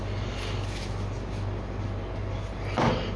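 Magic: The Gathering cards being handled and moved about on a playmat, with faint rustling and one sharp click about three seconds in, over a steady low hum.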